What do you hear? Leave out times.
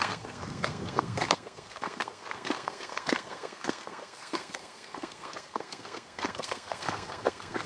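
Footsteps of a person walking at a steady pace on a dry, sandy dirt track, each step a short crunch on the grit.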